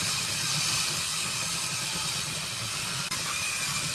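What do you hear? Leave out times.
Table saw blade ripping lengthwise through a rough-sawn wooden plank.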